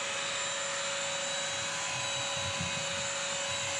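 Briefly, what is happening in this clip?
Bissell CrossWave wet/dry vacuum running over tile floor, picking up pet hair: a steady motor whine over a suction hiss, holding one pitch throughout.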